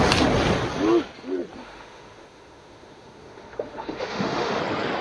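Small sea waves surging up the sand and washing around a driftwood log close to the microphone, with foamy hissing water. The first surge breaks at once and ebbs with a couple of short gurgles about one and a half seconds in; a second wash comes in about four seconds in.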